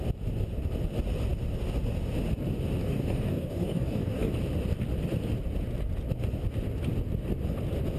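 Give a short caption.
Steady rumble of a mountain bike descending fast over a loose gravel and stone trail, the tyres' and frame's rattle mixed with wind buffeting a rider-mounted GoPro HD's microphone.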